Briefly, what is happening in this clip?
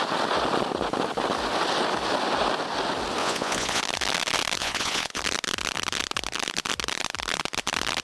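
Ice Cream Cone firework fountain burning with a steady rushing hiss of sparks.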